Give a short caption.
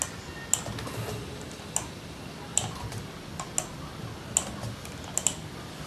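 Scattered computer keyboard keystrokes and mouse clicks.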